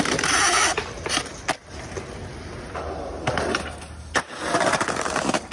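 Skateboard wheels rolling on concrete and pavement, broken by several sharp clacks of the board popping and landing tricks, the loudest a little over four seconds in.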